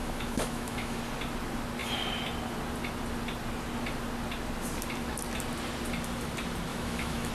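A pause in a quiet room with a faint steady hum and faint, regular ticking, broken by one sharp click about half a second in.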